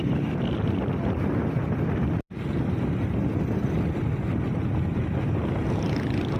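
Steady rush of wind on the microphone from a moving vehicle on the road, with engine and road noise underneath. The sound drops out for a split second twice, near the start and about two seconds in.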